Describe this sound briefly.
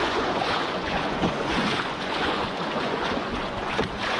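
Fast river water rushing and splashing around a canoe as it runs riffles above a rapid, with wind buffeting the microphone.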